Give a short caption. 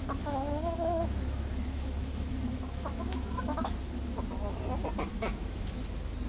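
Brahma chickens clucking softly in short scattered calls.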